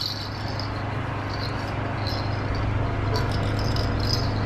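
A few faint, sparse clicks from a baby's plastic ball rattle over a steady low hum.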